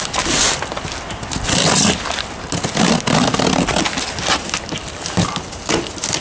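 A cardboard box being cut and torn open: a blade scraping through the packing tape and cardboard, with rustling and tearing about two seconds in and scattered knocks and clicks, the sharpest about six seconds in.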